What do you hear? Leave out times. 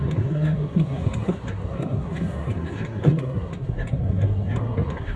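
Inside a car cabin: the car's engine idling with a steady low hum and street traffic noise while stopped in traffic.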